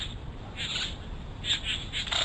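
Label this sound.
bowerbird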